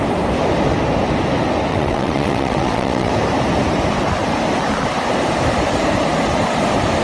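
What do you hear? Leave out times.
Steady rush of ocean surf on a sandy beach, with wind buffeting the microphone.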